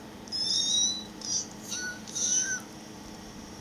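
A run of four short, high-pitched squeaks within about two seconds, the first the longest.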